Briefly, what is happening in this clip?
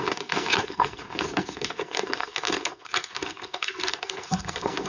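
Plastic mailer packaging crinkling and rustling in irregular bursts as it is cut open with scissors and pulled apart by hand.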